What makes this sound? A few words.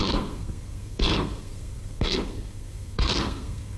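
footsteps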